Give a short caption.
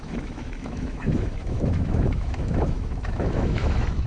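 Wind buffeting a helmet-mounted camera microphone while a mountain bike rides fast down a dirt and gravel trail, with tyre rumble and repeated knocks and rattles from the bike over bumps.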